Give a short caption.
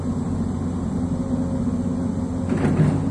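Diesel engine of a Komatsu long-arm amphibious excavator running steadily under load as it digs.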